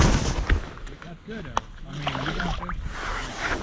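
Water sloshing in an ice-fishing hole as a released walleye goes back down, fading over about a second, followed by quieter handling sounds with one sharp click.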